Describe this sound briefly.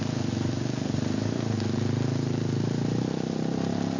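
A motor vehicle engine runs close by.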